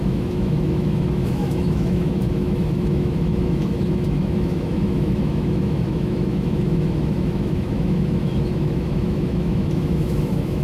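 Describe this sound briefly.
Cabin noise of an Airbus A319 taxiing, heard from a window seat over the wing: its IAE V2524-A5 engines at low taxi power give a steady low rumble with an even hum.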